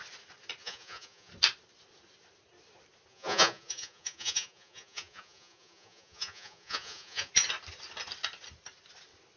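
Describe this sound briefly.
Small steel hardware (nuts, washers and bolts) clinking and scraping against a steel angle-iron bracket as it is assembled by hand, with a few sharper knocks of metal parts set down and two stretches of quick rattling.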